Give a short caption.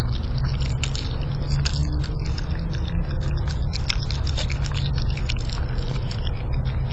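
A raccoon chewing and crunching on leftover chicken scraps right at the microphone.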